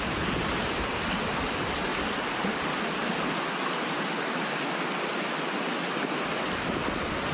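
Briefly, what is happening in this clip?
Steady rush of water pouring over a low dam spillway and running through the shallow pool below.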